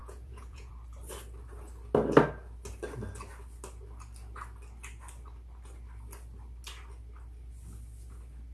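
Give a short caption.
Close-miked eating sounds: chewing of seasoned fried chicken and rice, with many small clicks and ticks from mouths and chopsticks over a steady low hum.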